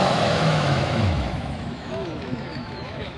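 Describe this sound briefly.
Diesel pickup truck pulling a sled at full throttle.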